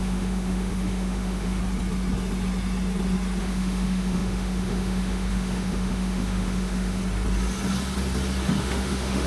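Diesel engines of a Caterpillar excavator and a dump truck running steadily, a constant low hum. The engine note shifts slightly about seven and a half seconds in.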